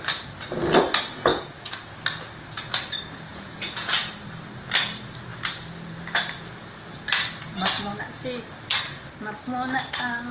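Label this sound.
mopping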